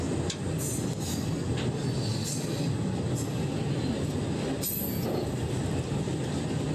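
Indian Railways passenger coach running on the track, with a steady rumble of wheels on rail and a few sharp clicks as the wheels cross rail joints and points. A short high wheel squeal comes about four and a half seconds in as the train runs towards a station stop.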